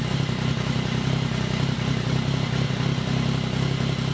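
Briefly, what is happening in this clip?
2013 Triumph Speed Triple's 1050 cc three-cylinder engine idling through a Lextek SP1 aftermarket silencer. It is revved in quick throttle blips that rise and fall back to idle: three blips.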